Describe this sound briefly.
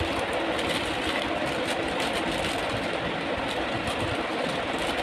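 Steady mechanical whir of a running machine, even in level, with faint crinkling of a small plastic jewellery packet being handled.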